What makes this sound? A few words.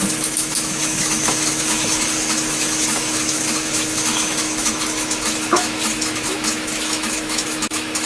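clock parts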